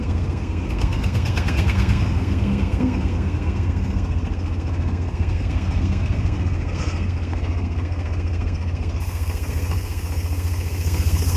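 Tractor engine running steadily while it powers the hydraulic tipper lifting a trolley loaded with wheat. About eight and a half seconds in, a steady hiss joins it as the grain starts sliding out of the tipped trolley.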